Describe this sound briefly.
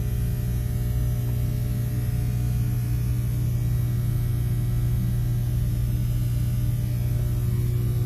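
Ship engine-room machinery running with a steady, loud hum.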